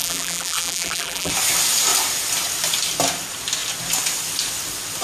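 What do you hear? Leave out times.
Fresh pasta and mussels sizzling in a steel frying pan with a steady hiss, finishing their cooking in the mussel juices, while being stirred, with a handful of sharp clicks and knocks against the pan.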